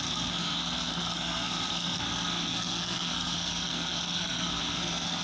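Tractor engine running steadily under load while its rear-mounted grass mulcher spins and cuts grass, a constant drone with a high whir over it.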